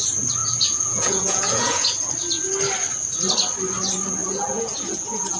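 Small birds chirping, short high calls repeated again and again, with a person's voice or an animal call now and then.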